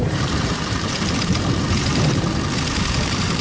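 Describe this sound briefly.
Many press camera shutters clicking rapidly and overlapping, over a low rumble of room noise.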